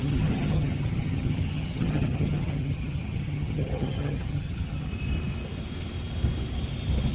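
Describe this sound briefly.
Car driving through traffic on a wet road, heard from inside the cabin: steady engine hum and tyre and road noise.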